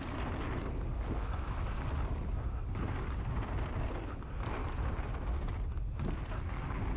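Wind rushing and buffeting over the microphone of a mountain biker's point-of-view camera while riding downhill, with tyre noise on the dirt and frequent clicks and rattles from the bike over rough ground.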